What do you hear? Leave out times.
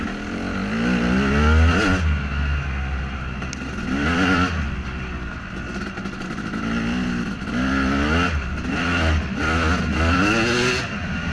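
2014 KTM 250 SX two-stroke motocross engine under way, its pitch repeatedly climbing and dropping back as the throttle is worked through the gears.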